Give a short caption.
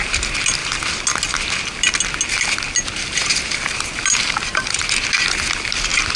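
Snow crunching and scraping as a climber moves over a snow slope.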